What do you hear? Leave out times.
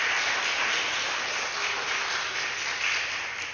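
A small congregation applauding in a church sanctuary.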